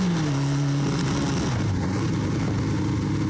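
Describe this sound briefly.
Motorcycle engine pulling away and accelerating.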